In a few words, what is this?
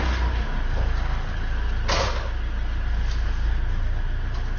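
diesel engine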